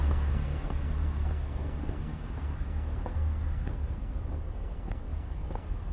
Rolandufer, Berlin, Germany - walking
Sonopoetic paths Berlin